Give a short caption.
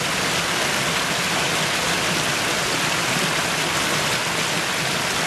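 Water of a small mountain stream rushing and splashing over rocks in little cascades, a steady, even rush.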